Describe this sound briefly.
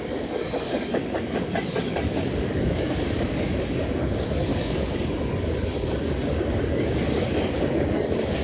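Freight train's boxcars and covered hopper cars rolling steadily past at close range, a continuous rumble of steel wheels on the rails.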